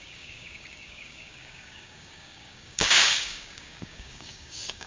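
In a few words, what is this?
marble gun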